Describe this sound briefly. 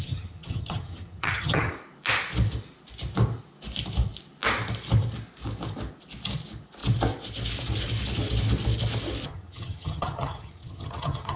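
Stone pestle pounding and grinding annatto seeds in a stone mortar: repeated knocks and scrapes.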